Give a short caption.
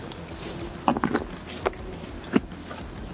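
Hard plastic motorcycle top case being handled and opened: a string of irregular latch clicks, knocks and scrapes as the lid is unlatched and swung up.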